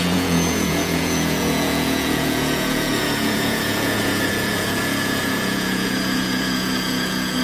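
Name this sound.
impact driver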